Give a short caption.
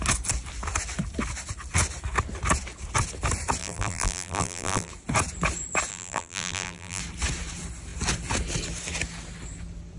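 A knife trimming freshly picked bolete mushrooms.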